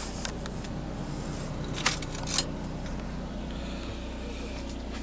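Steady low hum of the motorhome's running 4.0 kW Onan generator, with two sharp clicks about half a second apart roughly two seconds in, from the ignition key being turned to switch the engine off.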